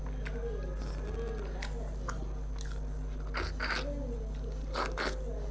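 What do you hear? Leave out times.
Close-miked hand eating of rice with fried fish: soft squishing as the food is mixed by hand.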